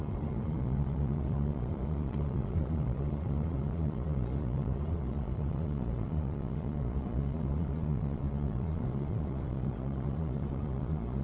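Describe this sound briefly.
Steady in-flight cabin noise inside a Boeing 777-300ER: an even, low rush of airflow and engine noise that holds constant throughout.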